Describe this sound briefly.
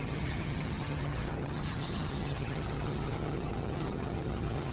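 Gasoline rental kart's engine running at speed, its pitch rising and falling as the kart goes through the corners, with wind noise on the onboard microphone.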